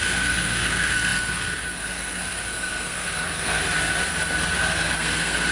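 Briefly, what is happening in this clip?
Large vertical band saw running with a steady high whine while wooden slabs are fed through the blade.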